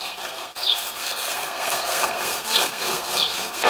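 Paint roller rolling paint onto a plywood boat hull, a steady rubbing that swells and eases with the strokes. A few short faint bird chirps sound over it, and a sharp knock comes near the end.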